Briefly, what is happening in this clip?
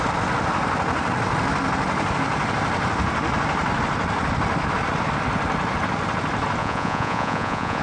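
Two-wheel walking tractor's single-cylinder diesel engine running steadily under load as it pulls a levelling board through a flooded rice paddy.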